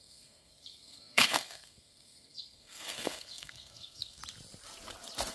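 A single sharp chop of a blade into a bitter bamboo shoot, a little under one and a half seconds in, followed by rustling of the shoot's sheaths and leaves with a couple of smaller knocks near the end.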